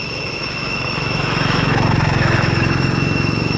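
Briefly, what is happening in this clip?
Insects singing in a steady high tone from the forest.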